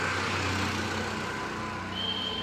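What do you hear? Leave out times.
A motor vehicle passing by on the road.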